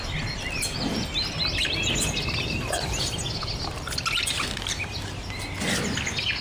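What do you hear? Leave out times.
A group of budgerigars chirping and chattering.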